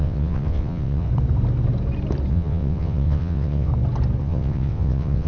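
A boat engine running steadily at low revs, a low even drone, with faint scattered clicks and ticks over it.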